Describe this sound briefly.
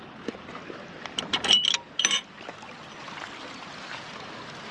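Steady rushing of river water.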